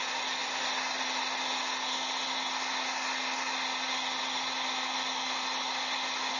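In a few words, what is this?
hair dryer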